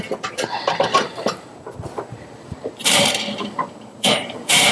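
Knocks and clattering as wood chunks are put onto the charcoal in a kettle grill, with a few louder scraping, rustling noises about three seconds in and near the end.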